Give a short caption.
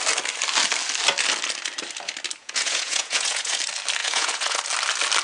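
Crinkling and crackling of a boxed cake mix's plastic inner bag as it is handled and pulled open.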